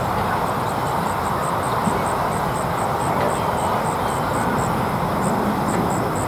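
Steady outdoor field ambience with low rumble, and over it a faint high chirping in short even pulses, about five a second, that pauses briefly near the end.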